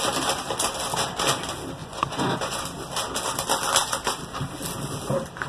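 Hands smoothing and pressing a clear plastic cover film down onto a sticky diamond painting canvas: faint rustling, rubbing and light crackling of the film.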